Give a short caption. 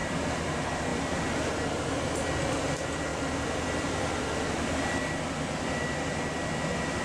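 Steady, loud fan-like rushing noise with a constant high-pitched whine, as from the ventilation and running equipment inside an ambulance patient compartment, with a few brief knocks from cabinets and fittings being handled.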